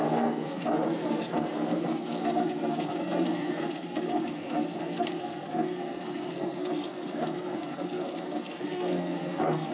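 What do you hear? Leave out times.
A small desktop fish-skinning machine runs with its water spray rushing steadily over the skinning roller and a steady motor hum beneath. There are several short, louder surges of splashing.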